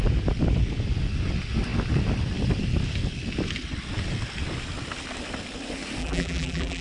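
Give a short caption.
Wind buffeting the microphone of a mountain biker's point-of-view camera on a fast descent, with tyres rolling over a dirt trail and repeated knocks and rattles from the bike over bumps.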